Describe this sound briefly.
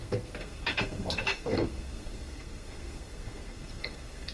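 Small metal clicks and knocks as the parts of a manual galley pump faucet are handled and fitted together.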